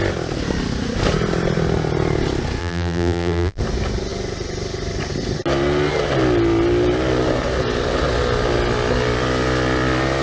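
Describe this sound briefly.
SSR 125 pit bike's single-cylinder four-stroke engine running hard on a dirt trail, heard up close from the bike, its pitch climbing and falling back again and again as it is revved.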